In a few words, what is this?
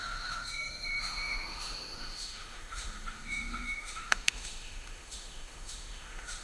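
turkey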